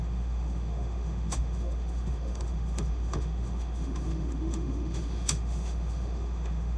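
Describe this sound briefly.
A steady low rumble throughout, with a few faint, scattered clicks and taps from a screwdriver and small screws as a clear plastic dust-shoe mount is screwed onto a small CNC router's spindle motor.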